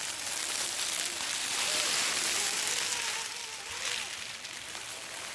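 Dry leaves crunching and rustling under the tyres of an Axial SCX10.2 RC crawler as it drives close past, loudest about two seconds in and fading after four, with the thin wavering whine of its electric motor and gears.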